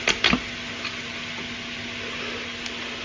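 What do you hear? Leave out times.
Handheld corn stripper cutting kernels off ears of fresh corn, giving irregular scrapes and clicks as the kernels drop into the pot, over a faint steady hum.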